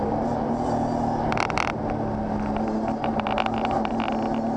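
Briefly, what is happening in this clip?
A BMW race car's engine, heard from inside the cabin, running hard at near-steady revs under racing load.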